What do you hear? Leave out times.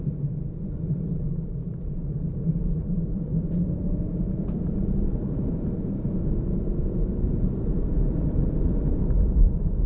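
Steady low rumble of a car driving, with road and engine noise.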